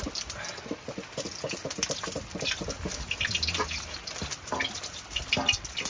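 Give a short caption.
Rain falling, with irregular drips and splashes of water tapping at an uneven rate.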